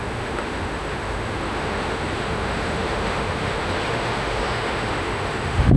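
Steady outdoor hiss of wind and river ambience on a riverbank, then near the end a burst of loud, irregular low thumps and rumbling.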